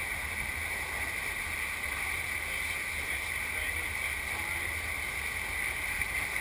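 Steady rushing water of a sheet-wave surf machine pumping a constant flow over its riding surface.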